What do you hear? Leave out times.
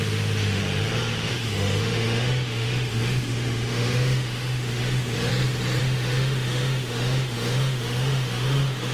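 John Deere 4040 pulling tractor's six-cylinder diesel engine running hard under load as it drags a weight-transfer sled, a steady, loud engine note.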